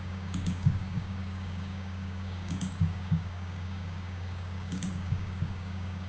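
A few faint computer keyboard and mouse clicks, a second or two apart, over a low steady hum.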